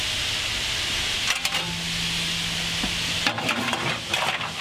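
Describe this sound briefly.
Steady hiss of steam from a coal-fired South African Class 26 steam locomotive in steam, with frequent scrapes and clatter of a fireman's shovel working coal and firing the firebox.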